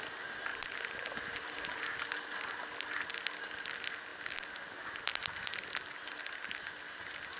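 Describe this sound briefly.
Skis sliding quietly uphill on packed snow while being towed on a surface drag lift. Scattered sharp clicks and crackles come from the lift pole and gear, over a faint steady hum.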